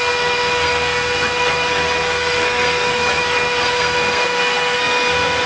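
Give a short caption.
Cessna 150's four-cylinder Continental O-200 engine and propeller droning steadily at cruise power, heard inside the cockpit as an even hum with a fixed pitch.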